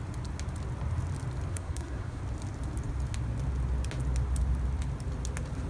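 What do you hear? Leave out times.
Wood fire crackling in a metal fire pit.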